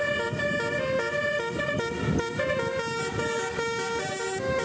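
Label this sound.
bus horn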